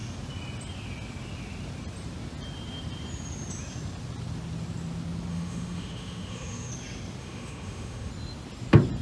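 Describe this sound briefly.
Birds singing in riverside woods.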